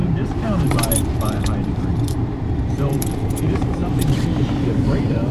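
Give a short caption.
Steady low rumble of a car cabin with the engine running.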